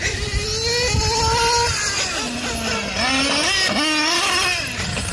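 Several nitro radio-controlled cars racing together, their small glow-fuel engines giving overlapping high-pitched notes that rise and fall as they accelerate and lift off through the corners. The engines are loudest about three to four seconds in, as cars pass close by.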